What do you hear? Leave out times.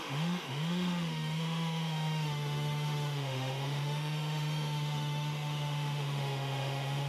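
Stihl MS 440 chainsaw in an Alaskan chainsaw mill ripping lengthwise through a southern yellow pine log.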